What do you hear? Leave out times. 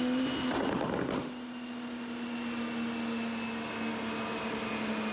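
Porsche 991 Turbo S twin-turbo flat-six with a tuned Inconel exhaust, idling after a lift-off that sends flames out of the tailpipes.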